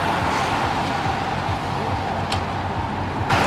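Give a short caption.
A large pack of road bicycles riding past: a steady rush of many tyres and chains on the road.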